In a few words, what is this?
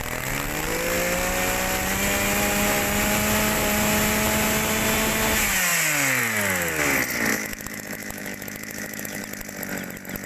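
brush cutter engine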